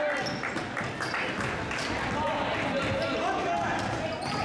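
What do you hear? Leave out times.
Basketball game sounds in a large gym: the ball dribbling on the hardwood floor among the voices of players and spectators, with the hall's echo.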